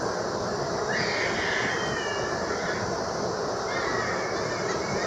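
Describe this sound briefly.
Steady buzzing hum of a mass of honeybees clustered on the fronts of their hives.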